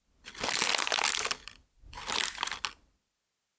Sound effects > Objects / House appliances
Recorded sound of me playing with a chocolate truffle paper. Tascam DR-05.
opening, truffle, chocolate, paper, tascam-dr05